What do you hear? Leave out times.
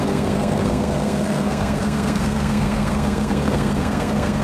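Cessna 310 piston aircraft engine and propeller running steadily on a ground warm-up run, just after starting.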